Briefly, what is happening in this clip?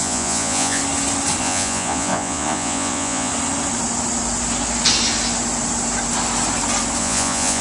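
Hydraulic excavator's diesel engine running under load while a hydraulic concrete pulverizer on its arm crushes reinforced concrete.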